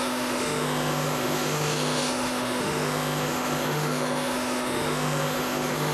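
Steady electrical hum, a stack of unchanging tones, over a constant background hiss.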